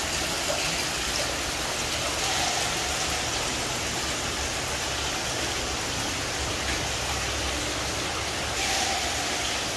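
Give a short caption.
Steady rush of flowing water in the underground brine and water channels of an old saltworks.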